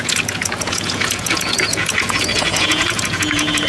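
Thick mutton curry slopping and splattering as it is poured from a clay pot onto a clay plate: a quick, irregular run of wet plops and splats.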